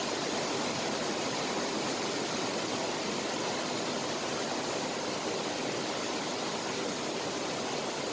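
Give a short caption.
Small waterfall cascading over rocks into a pool: a steady rush of falling water, easing slightly in loudness over the stretch.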